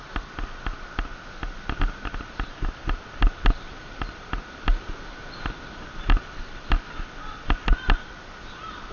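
Mountain bike jolting over a rough dirt trail: irregular knocks and clacks of the bike rattling over bumps, the loudest about three, four and a half, six and seven and a half seconds in, over a faint steady high hum.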